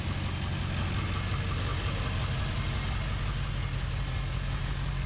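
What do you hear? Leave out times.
Ford F250 Super Duty pickup's engine idling steadily.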